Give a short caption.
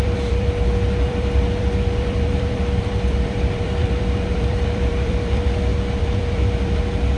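Steady cabin noise of a jet airliner taxiing: a continuous low rumble with one steady hum-like tone held over it.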